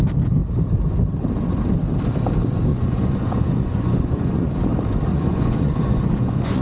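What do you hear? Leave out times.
Ducati DesertX's 937 cc L-twin engine running steadily under way, with wind noise on the microphone.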